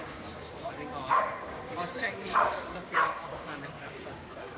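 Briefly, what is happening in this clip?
A dog barking: several short, sharp barks at uneven intervals over the steady chatter of a crowd.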